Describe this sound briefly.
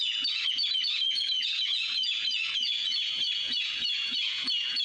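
Barred rail (tikling) calling.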